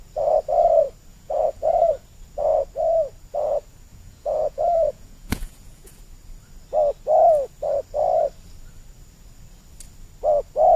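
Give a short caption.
Spotted doves cooing.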